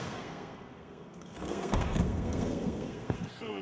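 A failed drop-in on a skate ramp: a loud, heavy thud about two seconds in as the rider and board slam onto the ramp, then a single sharper knock a second later. A man starts talking near the end.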